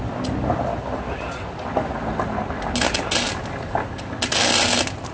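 Electric arc welder striking short tack welds on steel angle iron: two crackling bursts of about half a second each, the first about two and a half seconds in and the second about four seconds in.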